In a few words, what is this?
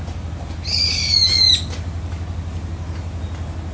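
bird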